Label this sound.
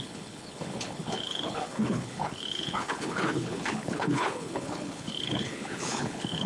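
animal call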